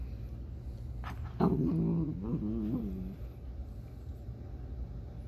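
Miniature Poodle giving a low growl in wavering, drawn-out grumbles about one and a half seconds in, and again near the end. It is a protective warning to the owner, whom she thinks is hurting her sister while he cleans the other dog's ears.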